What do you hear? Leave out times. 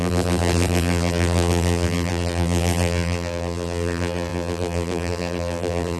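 A long freight train's cars rolling past close by, a steady rumble with the wheels clicking over the rail joints again and again.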